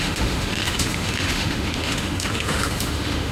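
Crispy fried rice-paper prawn dumpling crackling as fingers break it apart, with wet squishing as the torn piece is dipped into the sauce. The crackles come as scattered sharp clicks, a few close together around the middle.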